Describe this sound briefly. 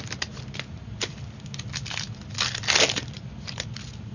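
Silver foil wrappers of Topps Chrome trading-card packs crinkling and tearing as packs are handled and ripped open, in several short bursts.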